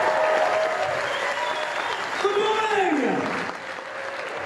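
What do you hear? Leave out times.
Audience applauding, with voices calling out over the clapping.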